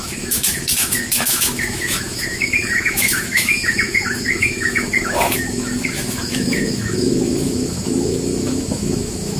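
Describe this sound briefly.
Steady high chorus of crickets and other insects.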